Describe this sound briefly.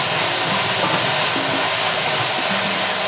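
Vegetables stir-frying in a hot wok: a steady sizzle.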